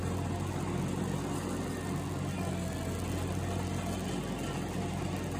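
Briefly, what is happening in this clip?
Riding lawn mower's engine running steadily while mowing, a constant low hum.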